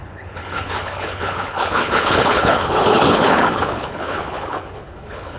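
Losi TEN-SCTE RC short-course truck, driven by a brushless Leopard 2000 KV motor, running on a gravel driveway, its tyres crunching and spraying gravel. The sound builds to its loudest about three seconds in, then fades as the truck drives away.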